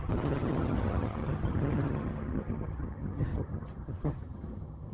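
A long rumble of thunder that slowly dies away, with a few heavier low booms partway through.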